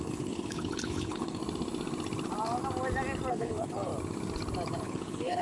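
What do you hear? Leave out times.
Shallow river water splashing and sloshing as someone wades and handles a fishing net, with a few louder splashes.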